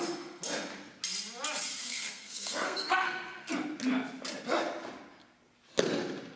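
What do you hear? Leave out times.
Small-sword blades striking and ringing during a staged sword fight, mixed with the fighters' wordless shouts and grunts of effort and stamps on a wooden floor.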